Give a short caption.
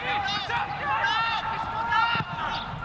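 Footballers' voices shouting and calling to one another across the pitch, with no crowd noise.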